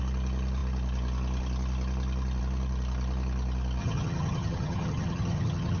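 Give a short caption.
Dynahoe backhoe engine running steadily while the loader hydraulics are worked.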